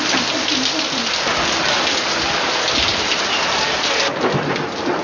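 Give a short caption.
Heavy rain pouring down, a steady hiss thick with spattering drops.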